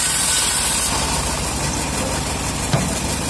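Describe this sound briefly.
Homemade band sawmill running steadily and ripping a teak log into planks.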